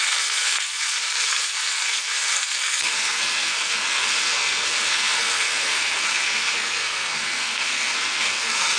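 Beech mushrooms sizzling in a hot wok with a little oil, a steady loud hiss as a spatula stirs them. The sizzle is the mushrooms' own water boiling off; mushrooms hold a lot of water.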